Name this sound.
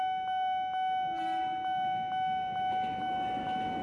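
train crossing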